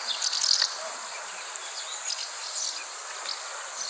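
Steady outdoor background hiss with scattered short, high chirps of small birds.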